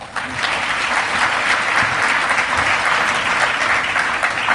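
Audience applauding: many hands clapping, fairly quiet and steady, starting a moment after the speech ends.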